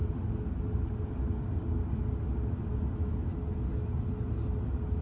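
Steady drone of an Airbus A220-300's jet engines heard from inside the cabin: a continuous low rumble with a steady hum on top.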